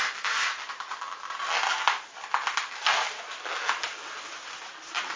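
Long black latex modelling balloon rubbed and twisted in the hands, giving repeated crackly rubbing and squeaking as a six-finger bubble is measured off and twisted.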